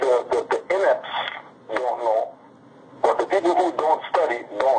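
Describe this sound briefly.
Speech: a person talking at length in phrases with short pauses.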